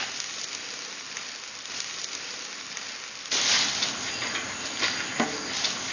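Water-sprinkled banana-leaf parcels of fish sizzling and crackling faintly on a wire grill over a fire. About three and a half seconds in it changes to outdoor ambience with insects chirping steadily in high tones.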